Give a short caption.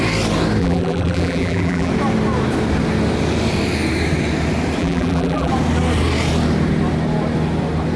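A Taoist xiaofa ritual troupe chanting an incantation in unison: a group of men's voices holding long, steady tones.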